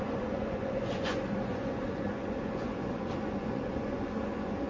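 A steady mechanical hum, with a faint light knock about a second in.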